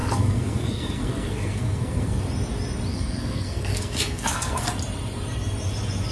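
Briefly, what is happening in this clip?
Water poured from a plastic bottle into a plastic measuring cup and tipped into an aluminium pressure cooker of soaked chana dal, splashing and trickling in a few separate pours over a low steady hum.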